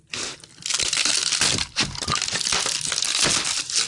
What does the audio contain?
Sound effects > Natural elements and explosions
cracked wood recorded at phone